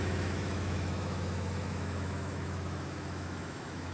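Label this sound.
diesel generator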